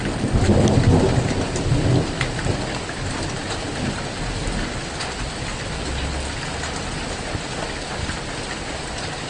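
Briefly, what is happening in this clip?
Steady rain falling.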